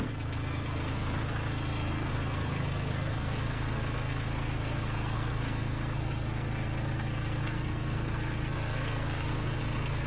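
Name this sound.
tractor engine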